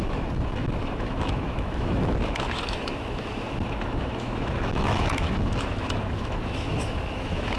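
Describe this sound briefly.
Wind buffeting an action camera's microphone on a mountain bike riding downhill, mixed with rattles and knocks from the bike over rough ground.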